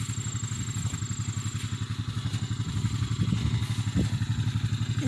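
Engine idling with a steady, even, rapid low throb.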